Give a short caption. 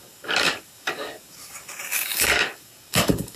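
Scissors snipping through the looped ends of a bundle of yarn, several cuts at irregular intervals.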